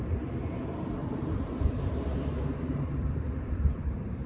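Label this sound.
vehicle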